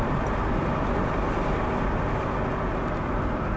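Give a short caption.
Steady road and engine noise inside the cabin of a vehicle driving on a paved road.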